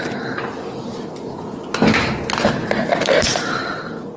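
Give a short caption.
Irregular clicks and knocks with some rustling, close to the microphone.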